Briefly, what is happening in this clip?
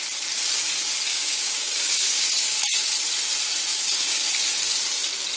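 Marinated chicken pieces frying in hot mustard oil in a nonstick pan: a steady sizzle as more pieces are laid in.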